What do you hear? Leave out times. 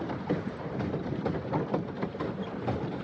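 Pedal-driven paddle boat under way: a steady clatter of the pedal drive and paddle wheel churning the water, full of irregular clicks and knocks.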